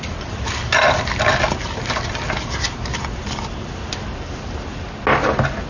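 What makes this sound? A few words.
food pouring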